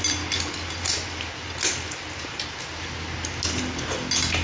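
Metal spoons clinking and scraping against ceramic bowls as people eat, a scatter of light irregular clicks over a steady low hum.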